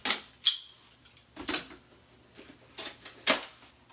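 Box cutter blade working at the tape and flaps of a small cardboard shipping box, with the box handled: a few sharp scrapes and clicks, the loudest about three and a half seconds in. The box is resisting being opened.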